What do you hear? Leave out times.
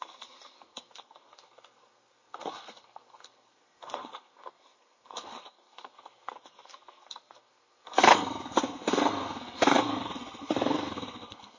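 Cold start of a 1985 Honda XR350R single-cylinder four-stroke dirt bike by kickstarter, with no decompression lever used: several separate kicks thud through.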